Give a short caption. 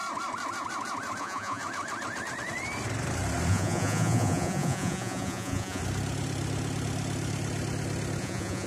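Universal 550 tractor's diesel engine being started.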